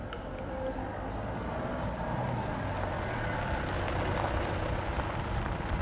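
Mahindra Bolero police jeep's engine running steadily, growing slightly louder.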